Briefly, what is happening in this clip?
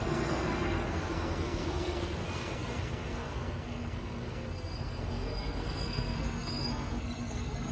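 Road traffic passing.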